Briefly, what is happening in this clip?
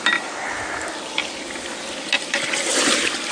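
Lamb pieces sizzling in a large metal pot as they are stirred with a wooden spoon, with a few sharp clicks of the spoon knocking against the pot.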